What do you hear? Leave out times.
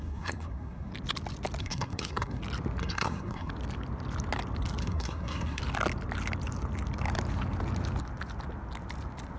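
Cat crunching dry kibble.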